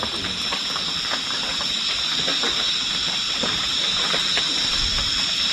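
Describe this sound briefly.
Night insect chorus, crickets giving a steady high-pitched drone.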